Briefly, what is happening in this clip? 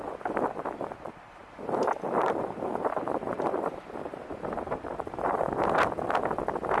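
Wind buffeting the microphone of a handheld recording.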